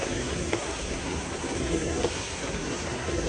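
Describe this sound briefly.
Small Mediterranean waves breaking and washing up a sandy beach in a steady rush of surf, with faint voices of people in the background.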